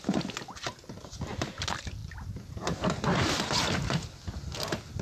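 Irregular knocks and rustles of gear being handled in an inflatable rowing boat as fishing line is pulled in by hand.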